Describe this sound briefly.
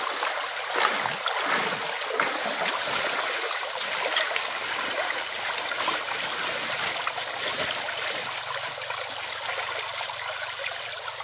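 Stream water pouring steadily over a small dam of stones and plastic sheeting, close by. It follows a quieter start with faint splashing from wading and one sharp knock.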